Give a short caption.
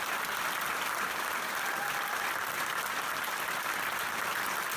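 Applause: a large group of people clapping steadily.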